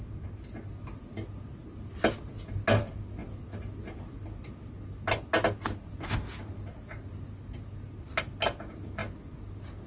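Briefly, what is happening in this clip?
Light, scattered clicks and ticks of a small screwdriver driving a tiny screw into the plastic and metal parts of a 1:8 scale model car body.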